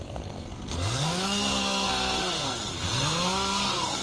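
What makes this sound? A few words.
chainsaw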